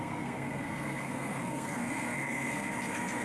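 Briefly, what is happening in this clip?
Electric drum-type poultry plucker running steadily with quail tumbling in it and water from a hose running into the drum.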